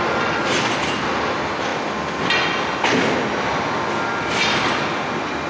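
Heavy forging machine and its power unit running with a loud steady noise, cut by four sharp metallic clanks, one of them ringing, as a red-hot billet is placed on the die.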